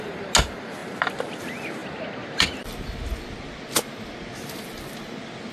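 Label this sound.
pickaxe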